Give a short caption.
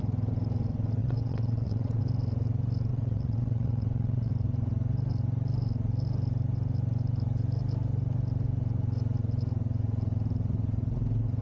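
Single-cylinder engine of a Honda Rancher ATV running steadily as the quad is ridden along, a constant drone that neither revs up nor dies down.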